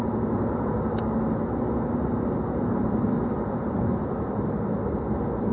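Steady engine and road noise heard from inside the cab of a vehicle driving along, with a low hum and a single sharp click about half a second in.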